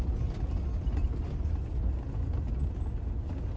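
Vehicle heard from inside its cabin while driving on beach sand: a steady low rumble of engine and tyres.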